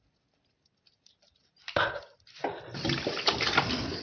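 A sudden knock about two seconds in, then tap water running into a sink and splashing as face-wash lather is rinsed off the face.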